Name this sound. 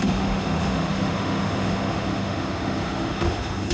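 oven door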